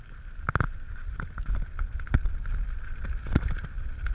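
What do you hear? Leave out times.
Mountain bike riding fast down a gravel dirt trail: wind buffeting the microphone and tyres rumbling over the ground, with frequent sharp clicks and knocks as the bike rattles over bumps and a steady high hum underneath.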